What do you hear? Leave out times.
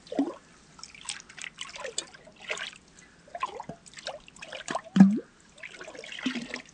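Water gurgling and dripping as a container is dipped into a lake to fill it: a string of small splashes and drips.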